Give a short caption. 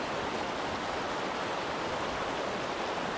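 Mountain stream water rushing in a steady, unbroken wash.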